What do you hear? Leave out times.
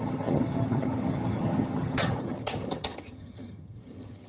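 1977 Frigidaire clothes dryer running with a steady hum as its drum tumbles towels and sheets.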